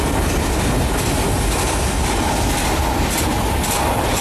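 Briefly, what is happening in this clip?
Freight train cars rolling steadily past, wheels clicking over the rail joints.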